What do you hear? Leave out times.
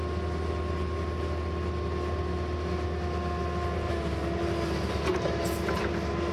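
Case CX160 excavator running under load while digging, heard from inside the cab. A steady diesel drone sits under a whine that shifts in pitch and level as the boom and bucket are worked.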